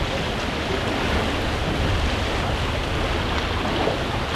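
Steady rushing noise of wind and waves along a rocky shore, with a low rumble of wind buffeting the microphone.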